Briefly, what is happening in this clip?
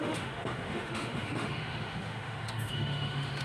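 Metal automatic-transmission parts knocking and clicking as they are fitted during reassembly.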